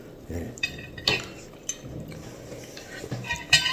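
Metal fork and spoon scraping and clinking faintly against a ceramic plate of rice, a few scattered clinks with a small cluster near the end.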